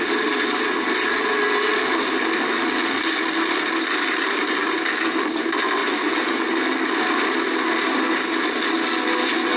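Action-film gunfight soundtrack played through a television speaker: dense, continuous gunfire and crashing effects, heard thin and tinny with almost no bass.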